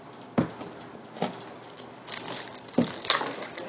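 Trading cards and a foil card-pack wrapper being handled: crinkling, with a few sharp snaps and clicks.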